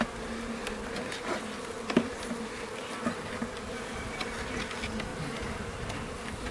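Honeybees buzzing around an opened hive, a steady hum, with a few short clicks and knocks from the wooden hive frames being handled, the sharpest about one and a half seconds in.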